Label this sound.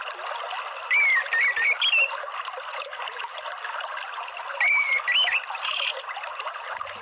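thrush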